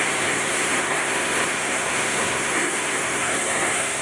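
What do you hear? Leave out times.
CB Electric mini excavator's electric hydraulic power unit running steadily while its bucket and hydraulic thumb grip and handle concrete slabs.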